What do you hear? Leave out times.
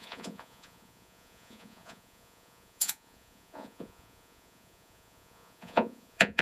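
Hand ratchet working loose small imperial bolts on sheet-metal fixings.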